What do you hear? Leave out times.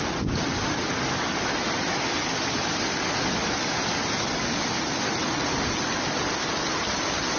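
Steady hiss of a hailstorm, hail and rain falling.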